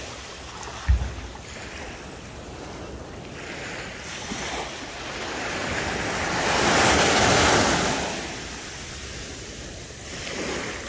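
Small waves breaking and washing up over a sandy beach, the wash swelling to its loudest about seven seconds in and again briefly near the end, with wind buffeting the microphone. A brief low thump about a second in.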